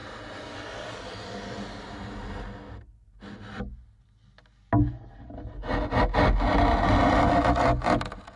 Umeå. Violin makers workshop.
Touching the plate. Planing. (Piezo mic)